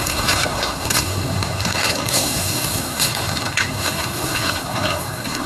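Metal ladle stirring freshly added sliced banana flower in a steel pot of boiling soup: a steady bubbling hiss with a few sharp clinks of the ladle against the pot.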